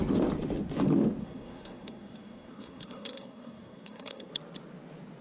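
Small metal clicks and clinks of Cleco sheet-metal fasteners being handled and loaded into Cleco pliers, with a scattering of sharp ticks in the second half.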